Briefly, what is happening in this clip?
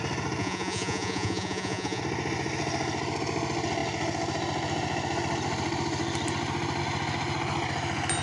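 Two-wheel power tiller's single-cylinder diesel engine running steadily under load as its rotary blades churn stubble field soil.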